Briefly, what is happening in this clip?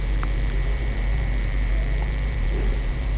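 Steady low electrical hum with a thin high whine and faint hiss, the recording setup's own noise, with a few faint clicks.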